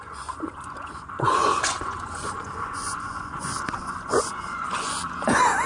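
Pool water sloshing and splashing at the surface as a Boston terrier paddles past, with uneven surges of splashing. A short wavering call comes near the end.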